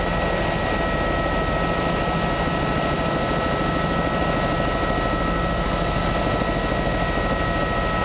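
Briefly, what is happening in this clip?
Steady engine drone heard inside the cabin of a small aircraft in flight, an even roar with a few constant whining tones above it.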